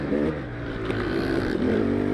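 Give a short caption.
Dirt bike engine revving on a trail ride, its pitch rising and falling over and over as the throttle is opened and closed.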